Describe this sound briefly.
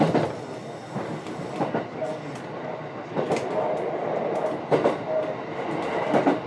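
Cabin running sound of a JR West 227 series electric train under way.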